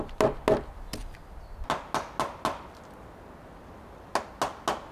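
Mallet striking a chisel cutting into a peeled log, sharp knocks in three runs of four to six blows at about three a second, with short pauses between runs.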